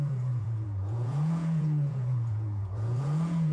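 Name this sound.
car engine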